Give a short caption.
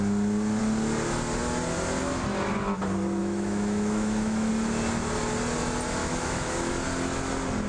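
BMW E12 M535i's straight-six engine at racing speed, heard from inside the stripped cabin.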